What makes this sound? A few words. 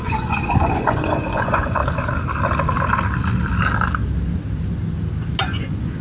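pouring liquid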